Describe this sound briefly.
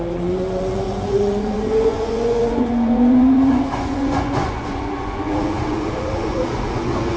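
Mitsubishi GTO-VVVF inverter of a Toei 5300 series train whining as the train accelerates.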